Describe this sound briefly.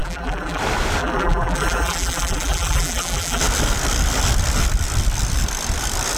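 Wind buffeting the microphone over the rush of sea water past a sailing yacht's hull.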